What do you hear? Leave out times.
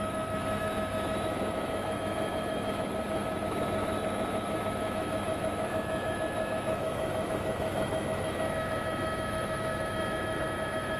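Helicopter in flight heard from inside the cabin: a steady loud drone of engine and rotor, with several constant whining tones over it.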